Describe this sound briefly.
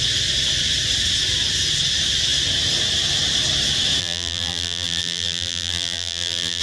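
Steady chorus of insects shrilling at one high, even pitch without a break, over a low rumble.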